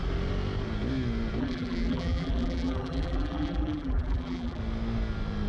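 KTM RC sport bike's single-cylinder engine running under way, its note wavering with the throttle and then holding steady before dropping away near the end, over a constant low rumble of wind on the helmet camera.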